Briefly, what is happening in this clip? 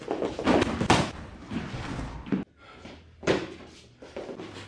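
Boxing-glove punches landing with dull thuds in irregular flurries during a sparring exchange, mixed with shoes stepping and stamping on a wooden floor.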